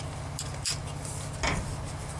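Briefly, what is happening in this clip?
A scattering of sharp metallic clicks and clinks, about eight of them, from hands working on the distributor and ignition leads of a VAZ car engine, over a steady low hum.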